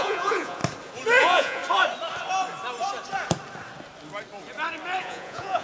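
Footballers shouting to each other on the pitch, with two sharp thuds of a football being kicked, about half a second in and again about three seconds in.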